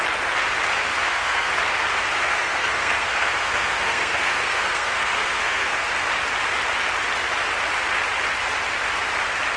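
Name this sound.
applause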